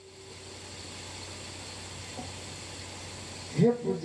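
A steady hiss of background noise, building up over the first half-second and then holding level, with a man's voice starting again just before the end.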